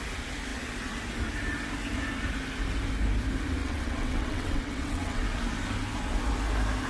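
Road traffic on a city street: a vehicle engine running with a steady low hum, louder from about two and a half seconds in until near the end, over a steady hiss of heavy rain.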